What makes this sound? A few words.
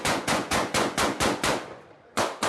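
gun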